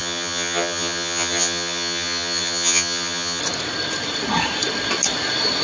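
Scattered small clicks and taps, about a dozen over several seconds, the sharpest a little past the middle, over a faint steady high-pitched hum.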